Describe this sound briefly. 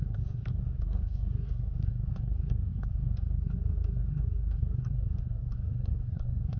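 Alfa Romeo 159 1.8 TBi turbocharged four-cylinder with a full custom exhaust idling steadily, heard from inside the cabin. A light ticking repeats at an even pace over the idle.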